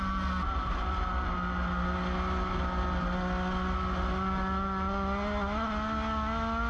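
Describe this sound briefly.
Race car engine heard from inside the cockpit, running hard around a dirt oval.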